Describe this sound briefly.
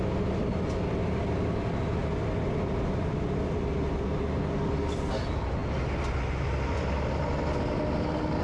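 MAN LE280B 4x4 truck driving: its diesel engine running with steady road and drivetrain noise.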